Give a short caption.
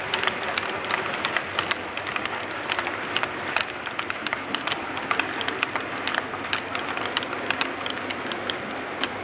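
A model railway train, a steam locomotive hauling coaches, running along the track with a steady rushing wheel-and-motor noise.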